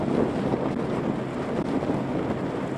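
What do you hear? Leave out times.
Wind rushing over the microphone of a camera on a moving motorbike.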